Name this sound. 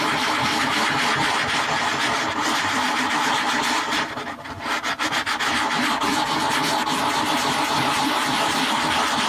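cloth rubbing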